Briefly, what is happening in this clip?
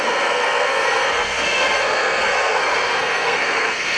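Gauge 1 model BR 50 steam locomotive running with its steam and smoke effects working, giving a steady hissing running noise.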